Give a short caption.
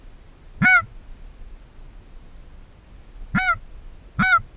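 Hand-blown duck call sounding a series of nasal quacks: about six single notes.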